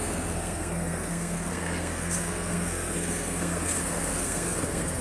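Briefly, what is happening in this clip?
Tractor engine running steadily under load, driving a Bharat wheat thresher, with the thresher drum's constant whir and hiss as it threshes the wheat.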